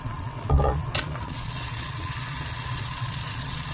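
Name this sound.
knife chopping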